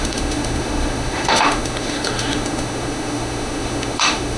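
Handling noise from a plastic battery charger and its cables being turned over and picked up by hand: a short rustle about one and a half seconds in and one sharp click near the end.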